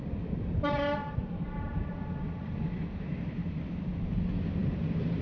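Diesel-hauled train, a Czechoslovak class 749/751 locomotive, running with a steady low rumble. About half a second in, the locomotive sounds its horn once: a single-pitched blast that starts loud and trails off over about a second and a half.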